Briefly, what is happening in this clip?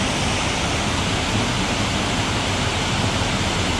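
Steady rush of water pouring over a low concrete weir across a mountain stream.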